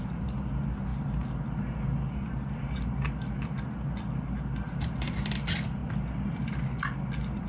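A person chewing a mouthful of rice and ham, with faint clicks and scrapes of a plastic fork and spoon in a plastic food container and a sharper click about six and a half seconds in. A steady low hum runs underneath.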